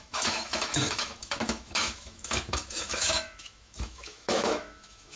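Metal camping cookware clinking and clattering as a pot stand and windshield are drawn out of a cook pot and handled: a run of irregular knocks and clinks, with a sharper strike about four and a half seconds in.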